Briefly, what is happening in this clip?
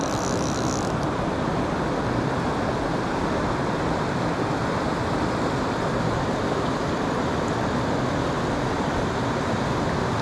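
Steady rushing of river current flowing past close to the microphone.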